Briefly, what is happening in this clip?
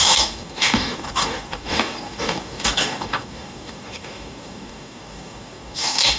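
Crisp apple slices being bitten and chewed: irregular crunching in two bouts.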